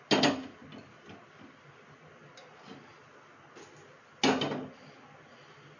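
A metal kadhai clanks down onto the pan support of a gas stove burner about four and a half seconds in, a short ringing metallic clatter. A similar clank comes about half a second in, with a few light ticks between, over a low steady hum.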